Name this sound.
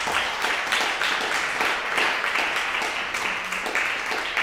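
applause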